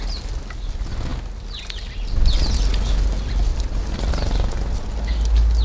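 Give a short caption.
House sparrows bathing in a bird bath: splashing and wing flutters with scattered short chirps, and a few loud thumps.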